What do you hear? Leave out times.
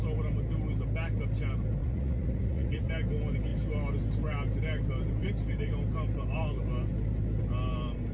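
Diesel engine of a tractor-trailer droning steadily inside the cab at highway speed.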